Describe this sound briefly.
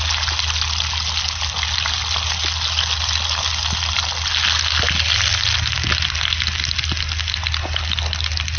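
Chicken deep-frying in hot oil in a pot over a campfire.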